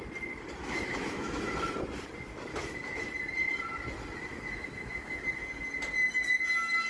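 R46 subway train braking into an elevated station: a low rumble of the cars on the rails with a steady high-pitched squeal as it slows. The squeal grows louder for the last couple of seconds, then the sound drops away sharply near the end as the train stops.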